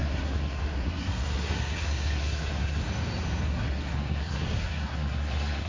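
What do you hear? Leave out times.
Freight train of covered hopper cars rolling past close by: a steady, loud low-pitched noise of steel wheels on rail, with no distinct clicks or breaks.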